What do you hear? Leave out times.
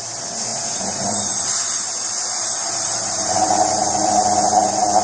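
Sieg X2 mini milling machine running.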